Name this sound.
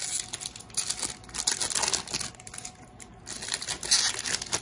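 card pack wrapper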